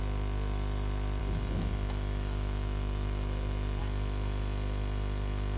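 Steady electrical hum with many evenly spaced overtones, typical of mains hum picked up by the recording microphone. A faint, brief low sound comes about a second in.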